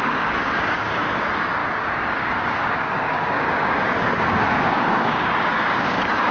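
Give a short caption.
Twin GE90 turbofans of a Boeing 777-300ER at taxi power.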